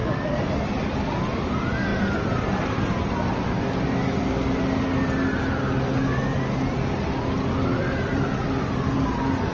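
A siren wailing, its pitch rising and falling about every three seconds, with two wails overlapping out of step. A steady low hum joins about three seconds in.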